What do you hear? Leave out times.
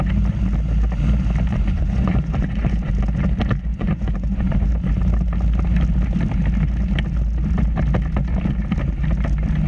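Weight-shift microlight trike's engine and pusher propeller running steadily as the trike rolls along on the ground, with a low rumble of wind on the microphone.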